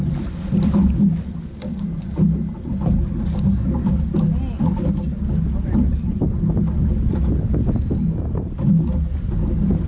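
Boat on open water: a steady low noise of wind and waves against the hull, swelling and easing, with scattered small clicks and knocks.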